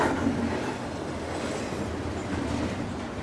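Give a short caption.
A train running along its track.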